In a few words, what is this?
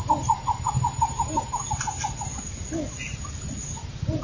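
bird chicks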